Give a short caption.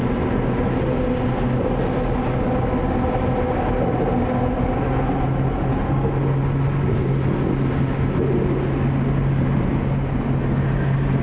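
Sendai Subway Tozai Line linear-motor train running between stations, heard from inside the rear cab.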